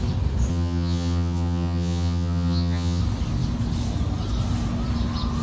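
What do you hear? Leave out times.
Outdoor ambience.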